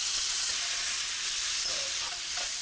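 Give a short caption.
Shrimp in a hot wok sizzle hard as a bowl of wet stir-fried vegetables is poured in, the hiss slowly easing off. A metal skimmer clicks against the wok a few times as it stirs.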